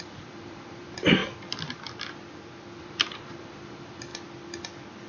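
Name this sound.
mouse and keyboard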